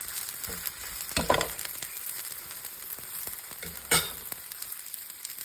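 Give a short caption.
Chive-and-flour pancake sizzling in hot ghee in a frying pan: a steady frying hiss.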